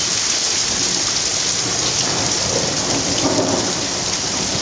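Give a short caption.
A heavy hailstorm with rain: a dense, steady hiss and patter of hailstones pelting the pavement and parked cars.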